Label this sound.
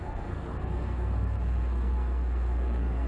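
background rumble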